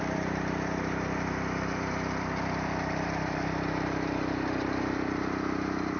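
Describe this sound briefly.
Small Honda overhead-cam engine on a homemade roller running steadily.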